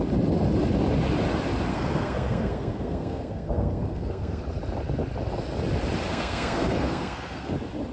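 Small sea waves breaking and washing up over a sand-and-pebble shore in a continuous surf wash, with the hiss of one wave's wash swelling about six and a half seconds in.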